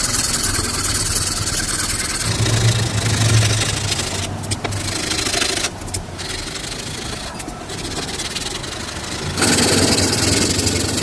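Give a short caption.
Sandpaper rubbed by hand over a knife's resin handle scales, a dry scratching.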